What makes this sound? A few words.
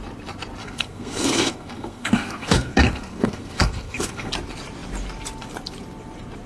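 butane torch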